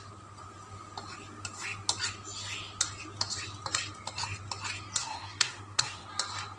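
Scattered soft clicks and light scrapes of fingers against a ceramic bowl as a milk-and-yeast mixture is poured out of it into flour, over a faint steady hum.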